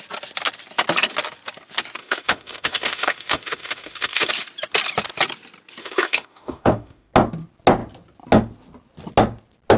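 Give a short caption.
Demolition of a bathroom wall and ceiling: a quick, dense clatter of cracking and falling drywall pieces.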